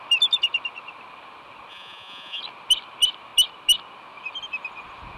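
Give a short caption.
Bald eagle calling over and over: bursts of quick, high chirping notes.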